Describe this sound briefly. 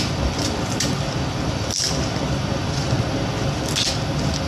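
Wet frill lettuce leaves being handled in a plastic colander.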